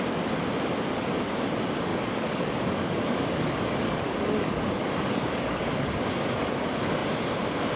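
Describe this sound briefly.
Sea surf breaking and churning among volcanic shore rocks: a steady, even rush of water with no single wave standing out.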